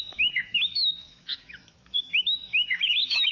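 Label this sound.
bulbul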